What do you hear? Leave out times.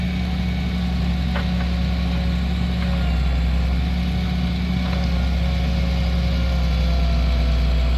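A truck's diesel engine running steadily to power its hydraulic log-loading crane, with fainter whining tones that drift up and down in pitch and a few light knocks.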